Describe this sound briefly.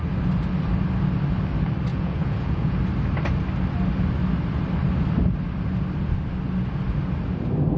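Airliner cabin noise in flight.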